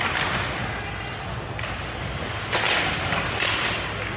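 Ice hockey play in an echoing rink: several sharp clacks of sticks and puck, spread over a few seconds, above a steady hum of arena noise.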